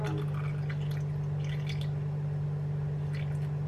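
Water chestnut flour batter trickling and dripping through a mesh sieve into hot sugar syrup, with a few scrapes of a spoon in the sieve. A steady low hum sounds throughout.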